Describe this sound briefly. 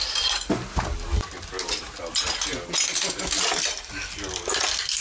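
Laughter and low voices.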